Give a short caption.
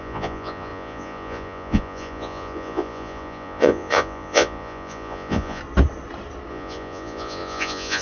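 Light clicks and knocks from handling an electric omelette maker and an egg.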